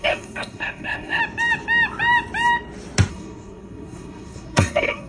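Capuchin monkey giving a quick run of short, high chirping calls, about four a second, that stop after about three seconds. Then a few sharp knocks on the metal baking sheet.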